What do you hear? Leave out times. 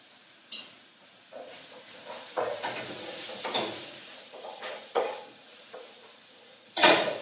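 Chopped vegetables sizzling in oil in a frying pan while a utensil stirs and scrapes them around the pan.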